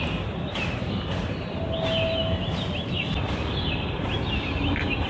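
Small birds chirping repeatedly and faintly, over a low, steady background noise.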